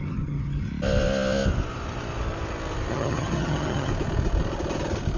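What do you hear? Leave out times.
Trail motorcycle engine being ridden and revved, its pitch rising and falling with the throttle.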